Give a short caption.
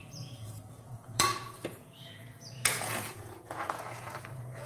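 Metal ladle clinking and scraping against a steel wok while stirring whole spices into hot water.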